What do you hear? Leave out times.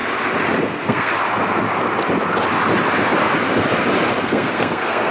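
Aeroflot Boeing 767 twin-jet landing on a wet runway.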